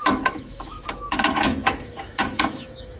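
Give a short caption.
Ratchet wrench clicking in short runs of sharp clicks as a bolt is turned.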